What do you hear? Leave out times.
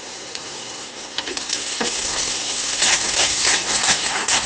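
A metal spatula scraping and clanking against a steel wok as fried chicken wings are tossed in it, over a soft sizzle.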